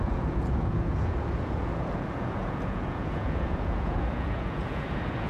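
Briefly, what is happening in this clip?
Jet engines of an easyJet Airbus A320-family airliner on final approach and landing in a strong crosswind: a steady jet rumble.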